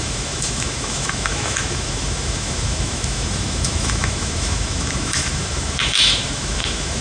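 Small plastic screw caps being twisted off a twin-well plastic case, with light handling clicks and three sharper plastic clicks in the second half, the loudest about six seconds in. Otherwise near silence.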